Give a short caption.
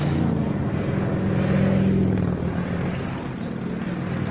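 Engines of a long procession of motorcycles passing one after another, a continuous drone whose pitch rises and falls as each bike goes by.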